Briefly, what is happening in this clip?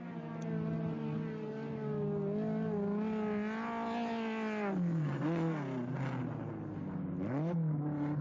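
Volkswagen Gol rally car's engine at full throttle, the pitch climbing.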